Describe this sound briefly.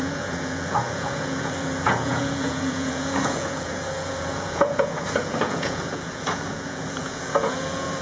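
Case CX210 tracked excavator's diesel engine running steadily while it digs soil.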